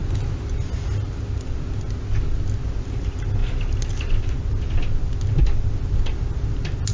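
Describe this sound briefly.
Chain-linked steel handcuffs clinking and rattling while a bobby pin is worked in the keyhole, with scattered small metallic clicks and scrapes, over a low steady hum.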